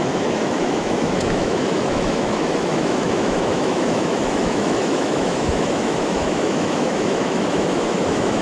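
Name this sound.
river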